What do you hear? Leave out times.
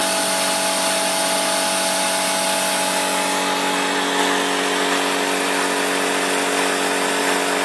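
3D-printed model turbofan jet engine spinning on 8-bar compressed air: a steady whine of several held tones from its fan and spools over a constant hiss of air.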